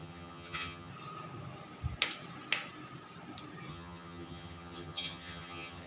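A knife cutting through a bread omelette on a plastic plate: a few short clicks and scrapes as the blade meets the plate, the sharpest two about half a second apart between two and three seconds in.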